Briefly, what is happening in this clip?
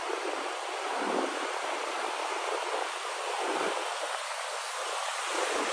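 Ocean surf: waves breaking and seawater rushing and churning in a steady noise.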